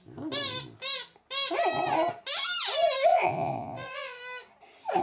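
An English Mastiff puppy and the orange squeaky toy she is mouthing, a run of about eight short, high squeaks that bend in pitch, the puppy squeaking back at the toy.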